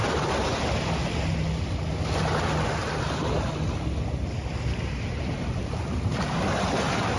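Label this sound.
waves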